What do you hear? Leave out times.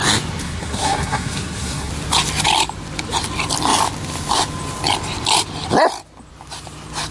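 A St Bernard's short dog noises, many in quick succession with two brief pauses, as she sniffs about and rolls on her back in grass.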